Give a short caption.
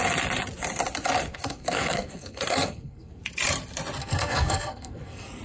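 Kitchen knife slicing lengthwise through a raw Chinese yam (nagaimo) on a stainless steel tray.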